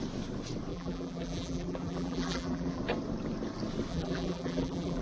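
Steady low rumble and wash of a boat on the water, with wind on the microphone and a handful of light clicks and knocks scattered through it.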